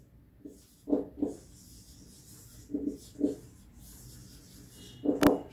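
Felt-tip marker writing on a whiteboard, a faint scratchy rubbing with a brief squeak near the end. Several short, low voice-like sounds stand out above it, with a sharp click about five and a half seconds in.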